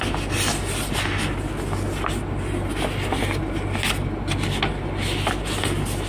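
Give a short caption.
A sheet of white paper being folded over and creased by hand: soft rustling with irregular small crackles and clicks.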